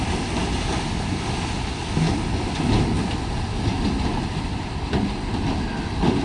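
Cattle splashing and churning through shallow river water as they jump down from a wooden livestock barge, with a few sharper knocks and splashes over a steady low rumble.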